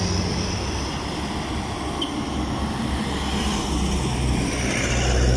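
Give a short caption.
Road traffic passing close by: cars and heavy trucks drive past one after another. The low rumble swells and fades with each vehicle, with a high whine and engine tones that rise and fall.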